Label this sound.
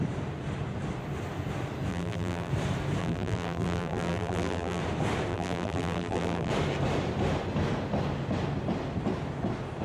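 freight train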